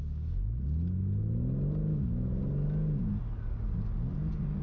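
BMW G80 M3's twin-turbo straight-six heard from inside the cabin, steady and low at first, then accelerating from about half a second in with its pitch rising. The note dips briefly at a gearshift near the middle, climbs again, then falls away as the throttle comes off.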